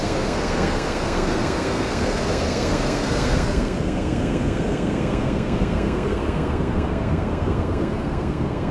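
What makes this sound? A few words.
wind noise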